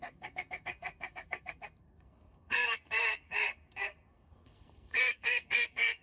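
Mallard duck call blown by a hunter to work passing ducks: a fast chuckle of short clucks, then four long quacks, then a run of about nine quacks.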